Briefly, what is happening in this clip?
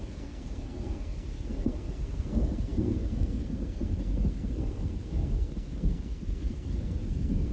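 Thunderstorm.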